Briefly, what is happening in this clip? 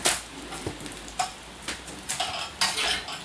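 Irregular light clicks and taps from a kitten batting at a wire-wand toy's lure and pawing at a hard tabletop.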